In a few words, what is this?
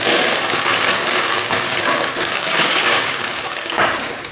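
plastic bag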